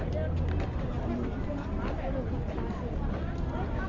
Terlizzi BA, Italia - open-air city market
open-air city market
Terlizzi BA, Italy, 17 February 2015, 10:30